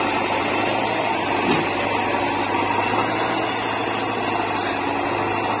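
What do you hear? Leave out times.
Diesel engines of a JCB 3DX backhoe loader and a Mahindra 475 DI tractor running steadily at idle, an even mechanical drone.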